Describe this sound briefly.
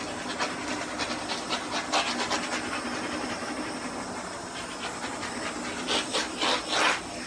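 Handheld torch hissing steadily as its flame is played over wet acrylic pour paint to pop bubbles and bring up cells, with a few faint crackles.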